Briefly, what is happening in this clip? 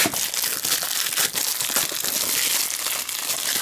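Clear plastic shrink-wrap being torn and peeled off a Blu-ray case: continuous crinkling.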